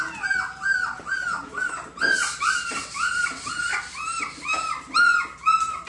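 Four-week-old puppy barking in a steady run of short, high-pitched yips, about three a second.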